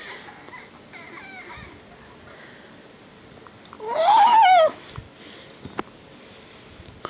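Domestic cat meowing: a short call at the start and a faint wavering one soon after, then a loud, drawn-out, wavering meow about four seconds in. A single sharp click follows about six seconds in.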